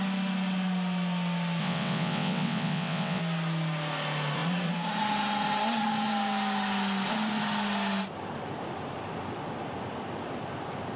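BMW S 1000 RR inline-four engine running on a rolling-road test stand in an end-of-line test, its pitch sagging slowly and then stepping up several times. It cuts off suddenly about two-thirds of the way through, leaving a steady factory hum.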